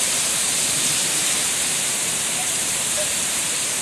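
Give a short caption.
Heavy rain falling in a steady downpour.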